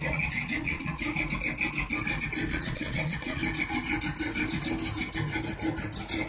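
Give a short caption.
A 1984 Chevrolet Monte Carlo SS's V8 engine idling steadily, its exhaust beating in an even, fast pulse.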